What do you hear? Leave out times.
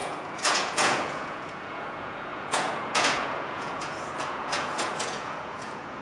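Parts of a troffer light fixture being handled.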